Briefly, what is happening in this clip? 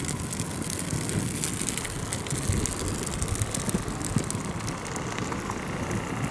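Small wood campfire crackling and popping as the freshly lit kindling and split wood catch, with many quick irregular snaps over a light hiss.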